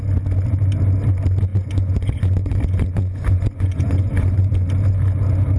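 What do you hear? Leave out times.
Steady, heavy low rumble of a bicycle riding through city traffic, picked up by a seat-post-mounted action camera in its housing, with frequent small rattles and clicks as the bike goes over the pavement.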